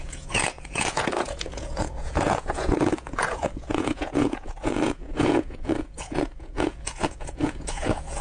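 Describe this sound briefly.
Frost-covered ice slabs being bitten and chewed: a dense, steady run of sharp crunches and crackles.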